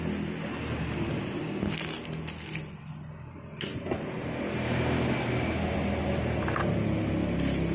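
A few taps and scrapes of cardboard boxes and a plastic-blistered diecast toy card being handled, over a steady low hum that fades briefly in the middle.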